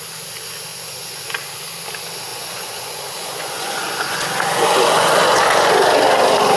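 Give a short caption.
Steady high outdoor hiss.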